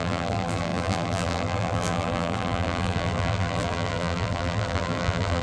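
Steady rushing of a fast mountain river running over rapids, an even noise that doesn't change.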